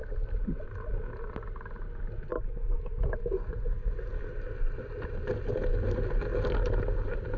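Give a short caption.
Underwater sound through a submerged camera housing: a steady muffled hum with a droning tone and a low rumble, dotted with sharp clicks and knocks.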